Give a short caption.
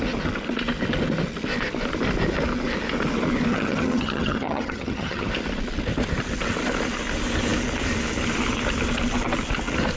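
Mountain bike riding down a dirt trail: continuous rolling noise of tyres over dirt and rocks, with frequent rattles and knocks from the bike.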